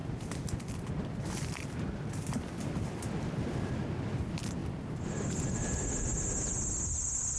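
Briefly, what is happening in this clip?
Insects chirring in a summer meadow.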